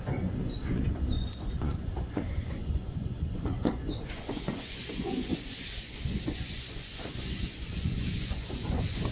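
Steam locomotive on the move, heard from its footplate: a steady rumble of wheels and running gear with irregular knocks. About four seconds in, a loud hiss of escaping steam starts, lasts about six seconds and cuts off suddenly.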